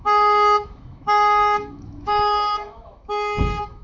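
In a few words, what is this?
car alarm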